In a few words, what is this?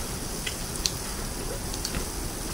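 room tone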